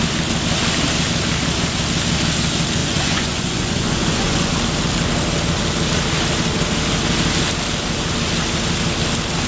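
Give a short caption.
Steady rush and splash of water pouring from a fishing boat's hull outlets into the harbour, over a steady low hum.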